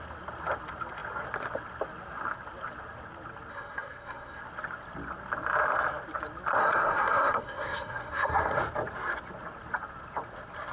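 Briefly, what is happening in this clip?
Water rushing and splashing along the hull of a small sailing dinghy under way, in uneven surges, with a few sharp knocks from the boat's fittings.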